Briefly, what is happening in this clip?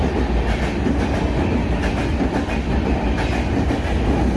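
An express train passing through a station at speed: its horn sounds briefly.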